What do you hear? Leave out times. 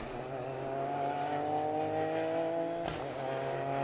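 Ford Fiesta rally car's engine pulling hard through the gears at full throttle, the pitch climbing and falling back at each upshift, several times in a row.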